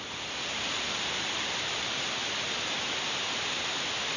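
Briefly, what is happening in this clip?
Multnomah Falls pouring.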